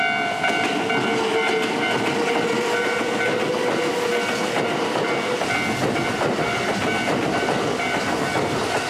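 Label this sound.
level crossing and train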